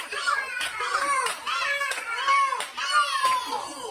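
High-pitched voices, like children's, calling out in repeated rising-and-falling cries, over sharp claps at a roughly even beat.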